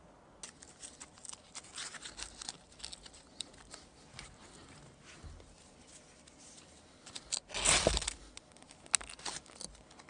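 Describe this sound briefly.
Irregular rustling and crinkling from something being handled.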